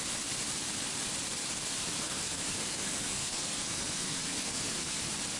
Water gun garden hose